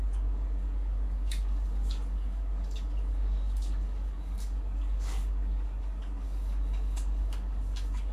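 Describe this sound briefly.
Close-miked eating sounds: a person chewing, with scattered wet lip-smacking clicks, over a steady low hum.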